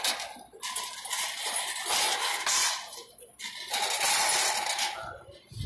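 Metal clattering and scraping in several bursts of about a second each, from a steel police barricade being bumped and shifted at close range.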